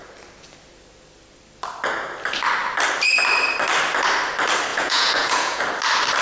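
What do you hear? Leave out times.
Table tennis ball clicking off rackets and the table in several short rallies, quick series of sharp ticks separated by pauses.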